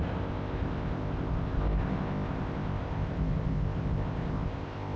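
Wind rushing and buffeting on the microphone on a ferry's open deck, over a steady low rumble from the ship.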